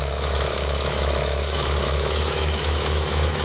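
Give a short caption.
A Belarus tractor's diesel engine runs steadily under heavy load, hauling a trolley piled high with sugarcane. The engine note stays low and even, with only small shifts in pitch.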